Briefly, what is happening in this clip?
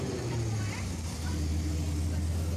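Engine of the road vehicle carrying the camera, running loudly.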